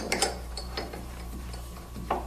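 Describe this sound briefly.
Clicks and knocks of metal and wood being handled as a 2-inch bit is fitted and the drill press chuck is tightened.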